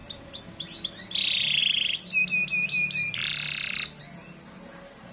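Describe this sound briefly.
Domestic canary singing a fast, varied phrase: a run of quick rising chirps, a buzzy trill, a string of about five sharp repeated notes.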